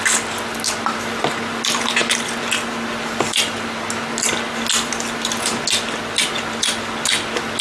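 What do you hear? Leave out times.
Close-miked chewing of sauce-coated fried chicken: a run of wet mouth clicks and smacks.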